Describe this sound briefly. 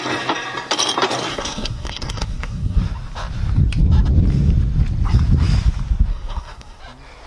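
Barbed wire and steel parts of a barbed wire dispenser clinking, rattling and scraping as the wire is handled and worked through the machine.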